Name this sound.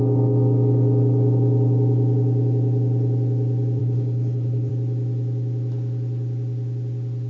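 gong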